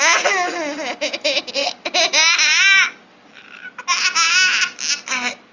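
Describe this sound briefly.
A young boy laughing loudly in quick, high-pitched runs of giggles.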